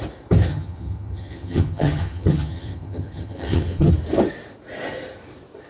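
Feet landing with repeated thuds on a floor as a person kicks the legs back and jumps them in during burpee kickouts, with heavy exhales from the effort. About six thumps, the loudest about four seconds in, then quieter breathing as he moves into a squat.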